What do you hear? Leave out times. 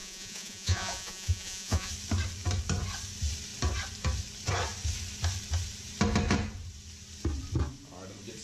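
Diced bell peppers and onions sizzling in olive oil in a frying pan.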